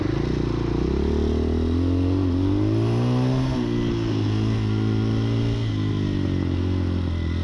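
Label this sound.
motorcycle engine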